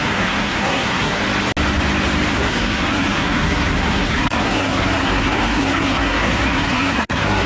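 Steady trickle and hiss of aquarium water circulation with a low steady hum, as from the tanks' filters and air pumps. The sound cuts out for an instant three times, about every three seconds.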